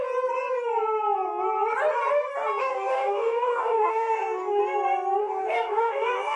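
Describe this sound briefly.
A husky howling in long, wavering notes, with more than one voice howling together at different pitches.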